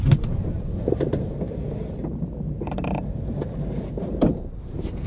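Mechanical clicks and creaks from fishing gear being handled, with a short whir about three seconds in.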